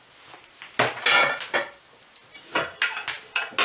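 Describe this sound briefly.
Split firewood being knocked and stacked into a brick wood stove's iron firebox: a long, irregular series of wooden clunks and metallic clinks against the stove's iron fittings.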